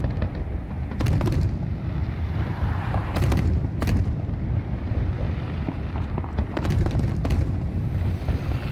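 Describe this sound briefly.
Aerial fireworks display: a rapid run of booming bursts and sharp cracks, one after another, over a constant low rumble.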